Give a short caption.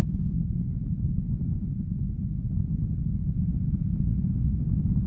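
Wind rushing over an action camera's microphone in paraglider flight: a steady low rumble with no let-up.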